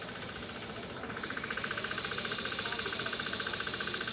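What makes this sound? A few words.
engine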